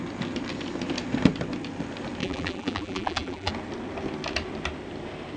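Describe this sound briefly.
Hornby OO gauge K1 class model locomotive running with a coach, its electric motor humming steadily while the wheels click irregularly over rail joints and points.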